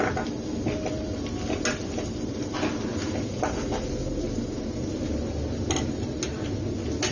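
Metal ladle stirring and scooping rasam in an aluminium pot, with a few sharp clinks of the ladle against the pot.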